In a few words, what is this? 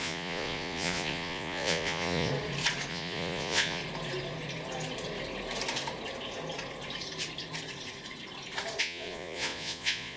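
water tap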